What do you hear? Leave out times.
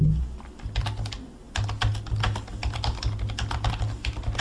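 Typing on a computer keyboard: a quick, uneven run of faint keystrokes, entering a name into a form field.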